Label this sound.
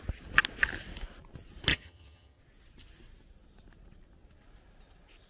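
fence gate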